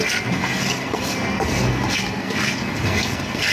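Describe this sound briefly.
Soaked basmati rice tipped and scraped by hand off a steel bowl into a pot of boiling water. Soft splashes and a few clinks sound over the steady hiss of the boil.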